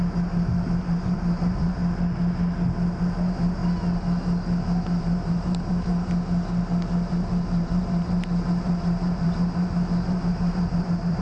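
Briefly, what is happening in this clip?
Cabin noise of an airliner taxiing: the engines run steadily with a strong low hum and a faint high whine, over the rumble of the wheels rolling on the taxiway.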